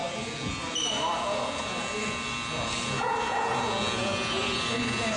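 Electric hair clippers buzzing steadily during a haircut, under indistinct voices.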